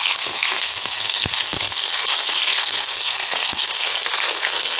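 Batter-coated paneer pakoras deep-frying in hot mustard oil in an iron kadhai: a steady sizzle and crackle of bubbling oil, with a few sharp clicks.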